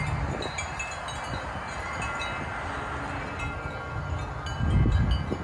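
Dozens of metal tubular wind chimes hanging in a tree, ringing in scattered, overlapping strikes as the breeze moves them. A low rumble of wind on the microphone swells about five seconds in.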